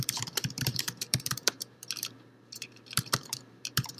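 Typing on a computer keyboard: a quick run of keystrokes over the first couple of seconds, a short pause, then a few more keystrokes near the end.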